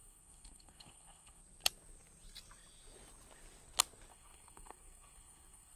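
Two sharp clicks about two seconds apart as a Shimano Exsence DC baitcasting reel is worked by hand, over a faint steady high whine.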